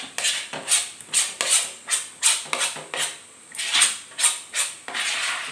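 Repeated scraping or rubbing strokes at an uneven two to three a second, with one longer stroke about five seconds in.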